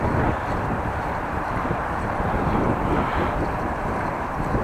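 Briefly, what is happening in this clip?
Steady wind noise on the microphone while riding a bicycle, over the rumble of tyres on an asphalt path.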